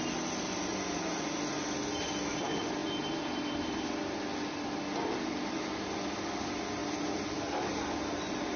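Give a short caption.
CNC turning lathe running and cutting a stainless steel workpiece under flood coolant: a steady machine hum with the hiss of coolant spray, and a few brief sharper sounds now and then.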